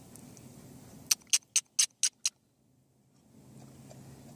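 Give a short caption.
A low steady rumble.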